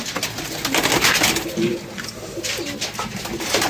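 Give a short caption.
Domestic pigeons cooing in a small loft: low, wavering coos repeated throughout. A few brief louder rustles come through.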